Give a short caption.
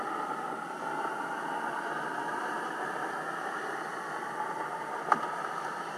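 Four-wheeler (ATV) engine heard through the ice on an underwater microphone as it drives off across the lake.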